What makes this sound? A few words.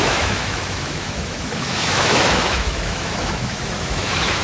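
waves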